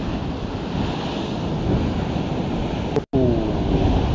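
Sea surf breaking and washing against sandstone rock ledges at the foot of a cliff, with wind buffeting the microphone. The sound drops out for an instant a little over three seconds in.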